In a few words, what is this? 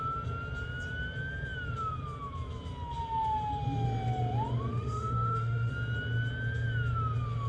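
siren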